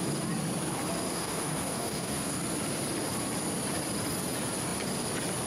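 Dusk insect chorus: a steady high-pitched buzz with faint repeating chirps, over a low background rumble. A few faint clicks come near the end.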